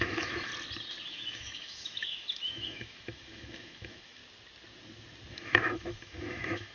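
Footsteps moving quickly through woodland undergrowth, with leaves rustling, twigs snapping and gear knocking against the body. The loudest crunch or knock comes about five and a half seconds in.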